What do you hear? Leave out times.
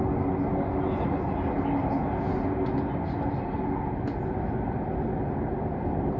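Elizabeth line train running steadily, heard from inside the carriage: a continuous rumble and rush of wheels and air that keeps up the whole time without a stop.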